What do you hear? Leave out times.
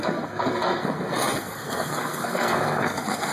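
Car bodies being crushed and torn apart by excavators: sheet metal crunching and creaking with many irregular sharp cracks and snaps.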